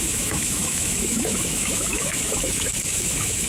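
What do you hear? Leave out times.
Pool water trickling and lapping with soft, scattered splashes of a kayak paddle dipping.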